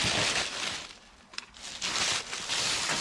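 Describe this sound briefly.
Gloved hands rummaging through plastic garbage bags in a wheelie bin: bin liners rustling and crackling as rubbish is shifted, with occasional knocks of items such as bottles and cans being moved.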